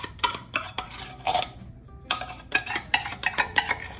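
A metal spoon scraping and clinking against a container in a quick run of short strokes, as pizza sauce is spooned out and spread onto the dough.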